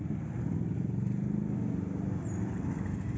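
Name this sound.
motorcycle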